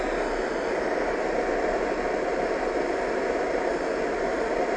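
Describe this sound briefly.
Gas torch flame burning with a steady, even hiss, heating a magnet.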